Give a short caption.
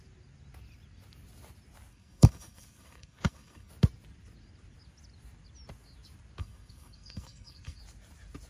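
A soccer ball being kicked on grass.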